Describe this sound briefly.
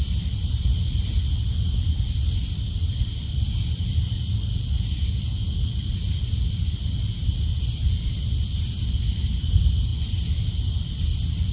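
Night insect chorus: steady high-pitched trilling of crickets and other night insects.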